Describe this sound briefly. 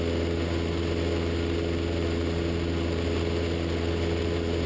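Single-engine propeller aircraft's engine and propeller droning loud and steady in flight, holding constant power with no change in pitch.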